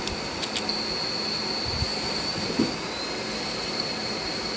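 Laser marking machine engraving a stainless steel plate: a steady high-pitched whine over a constant machine hiss, the whine setting in about a second in after a few light clicks.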